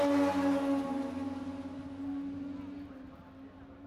Silverstone Circuit, Towcester, UK - british motorcycle grand prix 2021 ... moto two ...
moto two free practice three ... copse corner ... olympus ls 14 integral mics ...
East Midlands, England, United Kingdom, 28 August 2021, 10:55